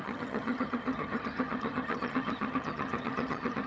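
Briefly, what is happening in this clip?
BR Standard Class 4MT 4-6-0 steam locomotive working a passenger train, its exhaust beats coming fast and steadily louder as it approaches. A few short rising-and-falling tones recur above it now and then.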